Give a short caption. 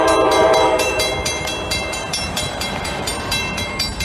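Railroad crossing bell ringing in quick, even strokes as the crossing gates come down.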